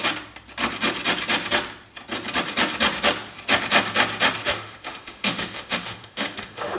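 Small pickled gherkins grated on a stainless-steel box grater: rapid rasping strokes in several short runs with brief pauses, stopping shortly before the end.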